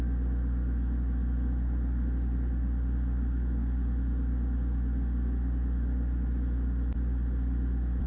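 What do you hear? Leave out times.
Steady low mechanical hum at a constant pitch and level.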